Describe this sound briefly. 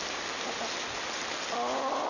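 Chickens clucking in a few short runs and pecking at a hand-held ear of corn, their beaks striking the cob in sharp clicks, over a steady hiss.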